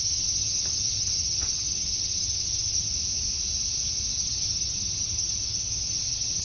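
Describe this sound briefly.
Steady, high-pitched chorus of insects shrilling without a break.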